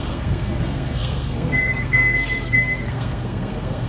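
Steady low rumble of market ambience, with a thin high steady tone lasting about a second and a half in the middle and a couple of brief high chirps.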